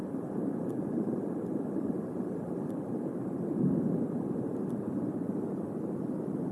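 Thunderstorm noise: a steady low rumble that swells briefly about four seconds in.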